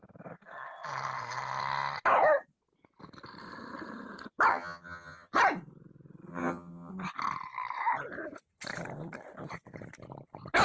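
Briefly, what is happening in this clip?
Pug growling and barking in repeated bouts, growling in play as it tugs at a young tree's branches.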